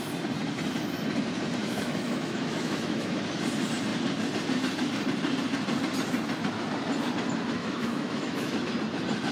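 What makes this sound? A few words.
freight train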